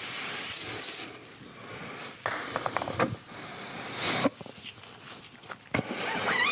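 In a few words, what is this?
cleaning cloth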